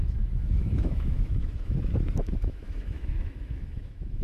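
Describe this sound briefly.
Wind rushing over an action camera's microphone as a downhill mountain bike rolls fast down a dirt trail, with tyres on dirt and the bike rattling over bumps.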